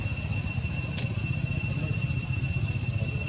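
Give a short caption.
Steady high-pitched insect drone, one unbroken tone, over a constant low rumble.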